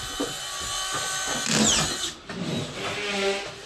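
A single loud, sharp knock about two seconds in, plywood stair blocks knocking together as they are shoved into place, over a faint steady hum.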